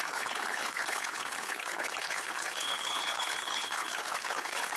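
A group of film crew members applauding: dense, steady clapping from many hands. A thin high steady tone sounds for about a second near the middle.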